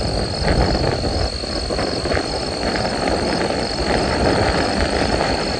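Gusty wind buffeting the microphone outdoors ahead of a severe thunderstorm, a steady low rumble rising and falling with the gusts. A faint high tone pulses evenly throughout.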